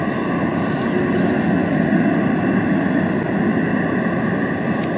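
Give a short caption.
Boeing 777-300ER on final approach, its two GE90 turbofans making a steady jet engine noise that holds without sudden changes.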